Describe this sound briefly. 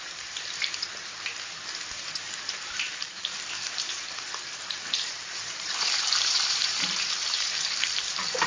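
Hot oil sizzling in a frying pan as salted fish fry, with scattered knocks and scrapes of a plastic spatula against the pan.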